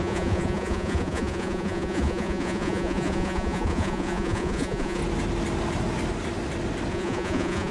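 Diesel-hauled passenger train moving slowly along the sidings: a diesel engine running with a steady hum over the rumble of the carriage wheels on the track.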